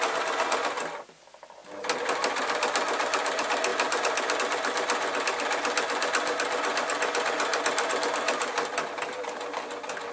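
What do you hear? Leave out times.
Basic domestic electric sewing machine stitching through layered patchwork fabric, a fast steady run of needle strokes.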